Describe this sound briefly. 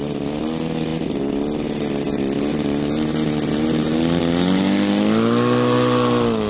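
RC model airplane engine and propeller running.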